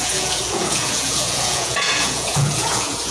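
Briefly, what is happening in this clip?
Kitchen washing-up: dishes and utensils clinking and knocking at the sink with tap water running.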